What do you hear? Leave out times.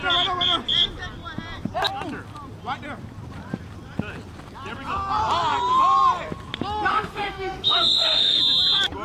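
Men's voices calling and shouting across a flag football field.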